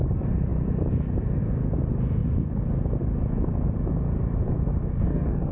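Wind buffeting the microphone of a camera riding on a moving Bajaj Dominar motorcycle, mixed with the bike's steady engine and road rumble, with no change in speed.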